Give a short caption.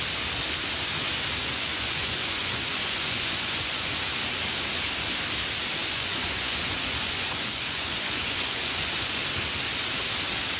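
Hard rain falling steadily: a dense, even hiss of downpour with no let-up.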